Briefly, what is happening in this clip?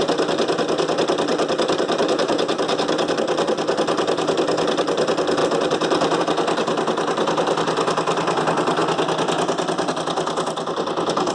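Brother PE770 embroidery machine stitching a zigzag border: a steady, rapid run of needle strokes.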